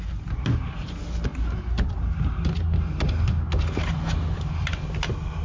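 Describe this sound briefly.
Scattered clicks, taps and knocks of hands and hand tools working along a truck's rear window glass and rubber edge, over a low handling rumble.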